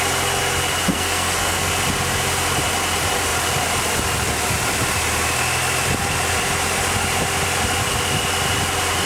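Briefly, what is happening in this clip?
Longtail boat engine running steadily under way, heard from aboard: a loud, even drone with a high whine over it.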